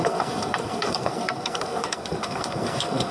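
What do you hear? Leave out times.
Fishing reel being cranked while a hooked fish is reeled in: a steady mechanical whir with irregular ticks.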